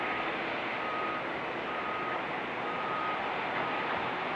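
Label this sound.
reversing alarm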